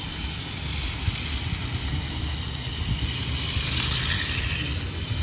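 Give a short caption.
Battery-operated toy train running round a plastic track: its small electric motor and gears whirring and its wheels clattering on the rails.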